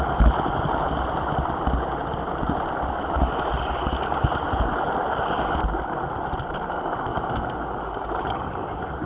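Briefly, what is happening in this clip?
HO-scale model train running along its track, heard from a camera riding on the train: a steady rattle of wheels and motor with irregular low bumps.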